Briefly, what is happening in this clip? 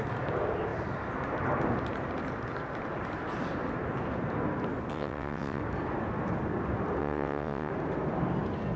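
Indistinct chatter of voices in the open air.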